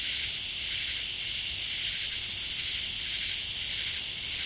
Forest at Night Ambience
A Tascam DR-40X was used. Enjoy!